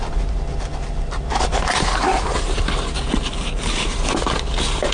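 Cardboard packaging handled by cotton-gloved hands: light rustling and scraping with a few small clicks as a black cardboard insert of an earphone box is opened.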